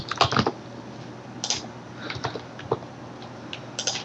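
Computer keyboard keys being typed: a quick run of keystrokes at the start, then single, irregular key taps.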